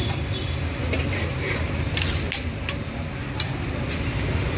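Steady low rumble of background noise, with a few sharp clicks about halfway through.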